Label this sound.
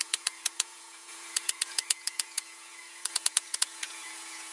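mallet and chisel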